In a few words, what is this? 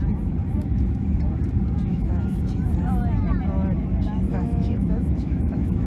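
airliner cabin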